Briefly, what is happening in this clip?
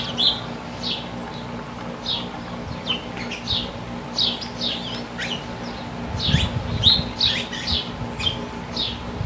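A feeding flock of house sparrows chirping.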